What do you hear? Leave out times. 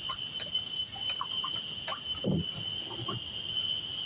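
Insects chirring steadily in two high-pitched bands, with scattered small clicks and knocks.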